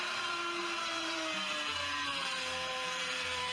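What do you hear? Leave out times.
Handheld electric router cutting a scarf-joint taper along a wooden jig.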